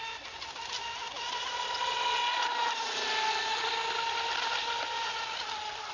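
Atomik Barbwire electric RC speed boat running flat out across the water, its motor giving a steady high whine that grows louder about one and a half seconds in and sinks a little in pitch towards the end.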